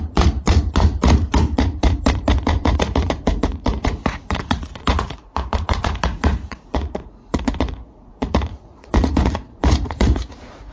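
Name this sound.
hammer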